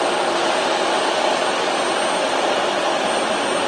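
Airbus A330-200's Rolls-Royce Trent 700 turbofan engines heard from afar on final approach: a steady jet noise that holds level throughout.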